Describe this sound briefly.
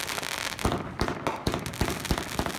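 Fireworks going off.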